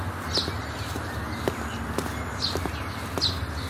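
Footsteps on pavement at a walking pace, about two steps a second, with a small bird repeating a short falling chirp over a steady low outdoor rumble.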